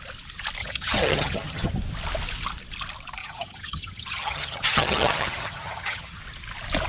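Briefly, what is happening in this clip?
Water splashing and trickling in uneven spells, with a few dull low knocks.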